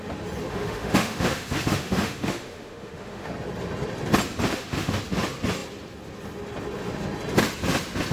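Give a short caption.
Freight train tank cars rolling through a level crossing over a steady rumble.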